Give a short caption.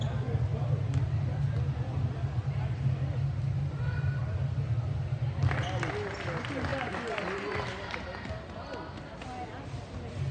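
Basketball bouncing on a hardwood gym floor.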